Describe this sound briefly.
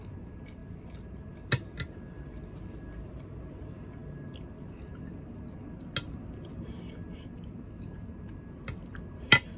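A man eating with his fingers: quiet chewing over steady low room noise, broken by a few sharp clicks.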